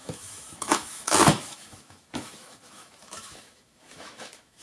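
Packing tape ripped off a long cardboard shipping box and the cardboard flaps pulled open. It comes as a few short bursts of tearing and scraping, the loudest about one and a half seconds in, then lighter rustling of cardboard.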